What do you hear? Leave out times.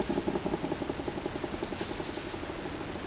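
Carving knife cutting into a small wood carving.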